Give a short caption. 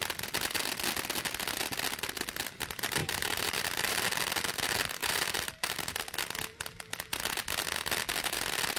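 TNT Tasmanian Cyclone fountain firework burning, spraying a dense, continuous crackle of sparks, with a few brief dips in intensity.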